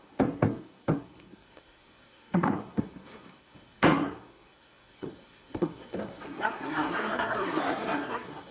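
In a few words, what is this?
knocking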